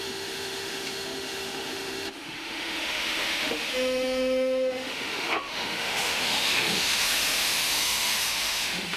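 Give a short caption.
Steam locomotive working.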